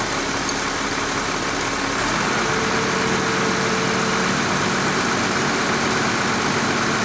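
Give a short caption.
Truck-mounted boom crane's engine running steadily.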